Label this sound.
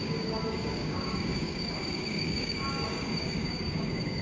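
train wheels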